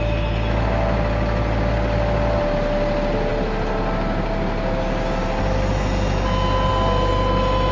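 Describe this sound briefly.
Idling engines of emergency vehicles: a steady low rumble with a few faint, steady whining tones above it.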